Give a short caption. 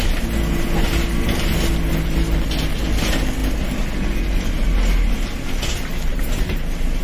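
Dennis Dart single-deck bus under way, its diesel engine running steadily, with frequent clicks and knocks over the first part.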